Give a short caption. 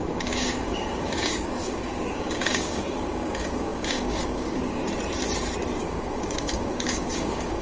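Vegetable being cut on a boti, a curved upright kitchen blade.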